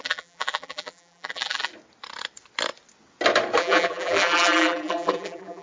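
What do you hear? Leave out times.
Steel hand tools (ratchets, sockets and extension bars) clinking and clattering against each other and a steel tool box as they are handled. The sound comes as scattered sharp clicks and several longer bursts of rattling.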